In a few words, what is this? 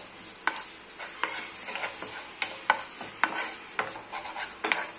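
spatula stirring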